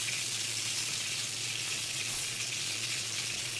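Rack of lamb searing in a hot oiled skillet: a steady sizzle as the outside of the meat browns, with a low steady hum underneath.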